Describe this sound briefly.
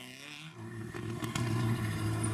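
Rally car engines driven hard, the Peugeot 205 revving high with its pitch climbing and dropping through the gear changes.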